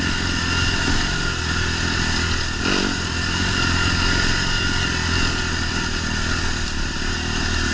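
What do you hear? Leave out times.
A racing engine running hard throughout, its revs rising and falling, with scraping and clattering knocks now and then.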